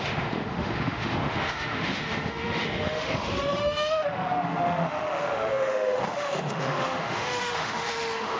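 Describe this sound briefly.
Engine of a Red Bull Formula One showcar heard from trackside, its note repeatedly climbing and falling in pitch as the car speeds up and slows through the corners.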